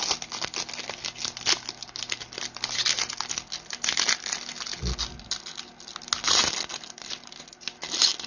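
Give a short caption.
Foil wrapper of a trading-card pack crinkling and tearing as it is peeled open by hand, in a series of rustling stretches.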